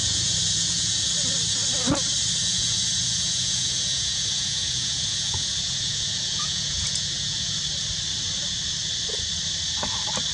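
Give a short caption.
Steady high-pitched chorus of insects, a dense even drone.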